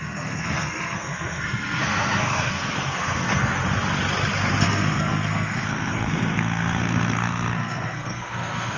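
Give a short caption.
Engine of a moving road vehicle running steadily, heard from on board, with wind and road noise.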